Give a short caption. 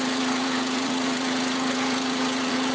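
Small single-cylinder-style engine of a KHD-badged riding garden tractor running at a steady speed: an even, loud hum that holds one pitch throughout.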